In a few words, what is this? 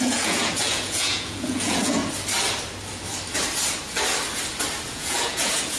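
handling noise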